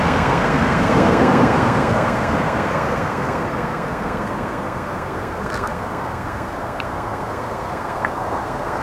Lithuania, Sudeikiai, on the bridge
ambiences with cars passing by